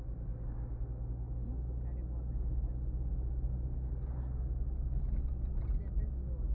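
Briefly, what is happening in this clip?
Car engine and tyre noise heard from inside the cabin: a steady low drone while driving.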